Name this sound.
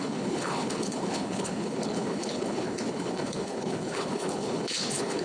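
dog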